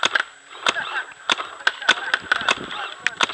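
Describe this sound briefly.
Paintball markers firing many sharp shots, singly and in quick strings, some loud and close and others fainter, with distant shouting behind them.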